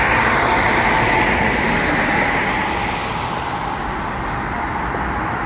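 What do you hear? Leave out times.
Road traffic going past.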